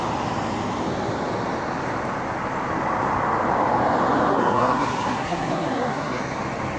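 Car tyres hissing on a wet road over steady traffic noise, swelling as a car passes about three and a half to four and a half seconds in and then fading.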